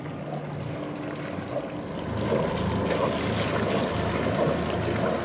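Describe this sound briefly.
A boat's motor running steadily under way.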